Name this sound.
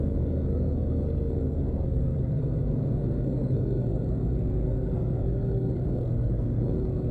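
truck engine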